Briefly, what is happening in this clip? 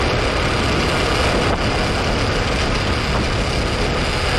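Steady wind rush and vehicle noise from riding along a road, with a running engine's drone beneath and no distinct events.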